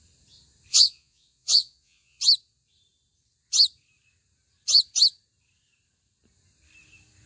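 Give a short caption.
Sunbird giving short, sharp, high chip calls, one at a time or in quick runs of two to four.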